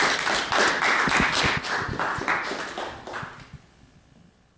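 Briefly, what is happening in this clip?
Audience applauding.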